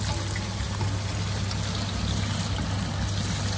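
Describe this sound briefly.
Tofu deep-frying in hot oil until crisp: a steady sizzle with fine crackles, over a steady low hum.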